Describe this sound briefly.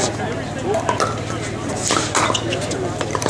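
Background chatter of players and spectators.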